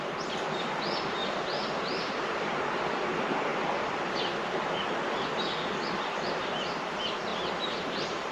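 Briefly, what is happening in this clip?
Rural outdoor morning ambience: small birds chirping in quick runs of short high notes over a steady background hiss.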